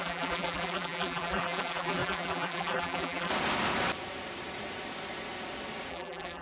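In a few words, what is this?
weir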